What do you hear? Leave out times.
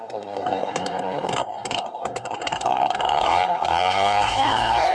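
Stihl two-stroke chainsaw running at high revs while ripping a log lengthwise, its pitch dipping and recovering as the chain loads up in the cut.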